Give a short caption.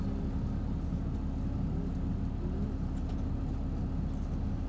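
LiAZ-5292 low-floor city bus heard from on board while moving: a steady engine and drivetrain hum.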